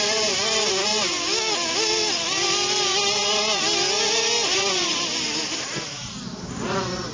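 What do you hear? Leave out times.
Blade 200 QX quadcopter's motors and propellers whining in flight, the pitch wavering up and down as the throttle changes.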